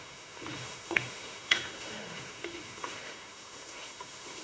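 A wooden spoon stirring chicken and diced vegetables frying in a spiced tomato sauce in a metal pot, with steady sizzling and a few sharp knocks of the spoon against the pot, the two clearest a little over a second in.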